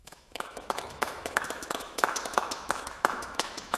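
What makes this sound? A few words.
applause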